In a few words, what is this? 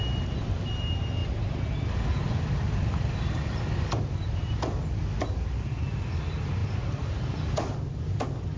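cleaver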